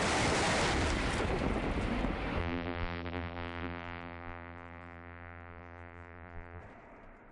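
A loud rushing rumble that sets in suddenly and dies away gradually over several seconds, its hiss thinning out first.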